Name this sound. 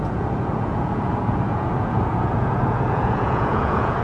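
traffic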